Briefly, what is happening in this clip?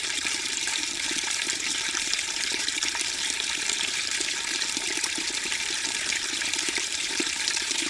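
Rainwater runoff spilling and trickling over volcanic rock in a ravine stream, a steady rush of water.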